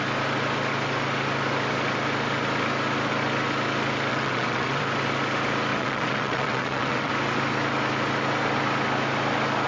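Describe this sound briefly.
Steady urban traffic ambience: a constant low engine hum under a wide wash of road noise.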